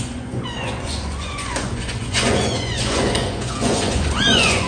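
Young kittens mewing repeatedly in high, thin calls that rise and fall in pitch, the loudest call near the end.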